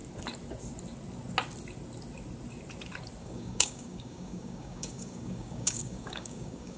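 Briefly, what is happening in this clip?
A cat biting and chewing pieces of turkey meat close by.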